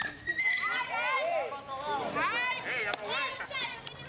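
A crowd of children's voices calling and chattering, high-pitched and overlapping, with two brief sharp smacks, one right at the start and one about three seconds in.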